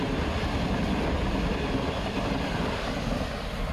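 Pakistan Railways Green Line Express passenger coaches passing close by at speed: a loud, steady rush of wheels on rails.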